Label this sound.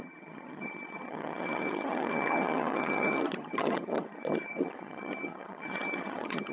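reversing alarm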